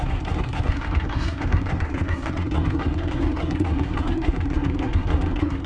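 UTB 445 tractor's diesel engine idling steadily just after a start, with the oil pressure still coming up on the gauge.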